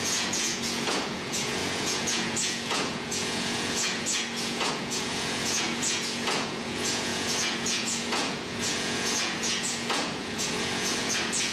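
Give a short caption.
Semi-automatic stitching machine for woven PP bags running at work: a steady motor hum under continuous fast mechanical clatter, with frequent sharp clacks as the machine stitches bags and throws them onto the stack.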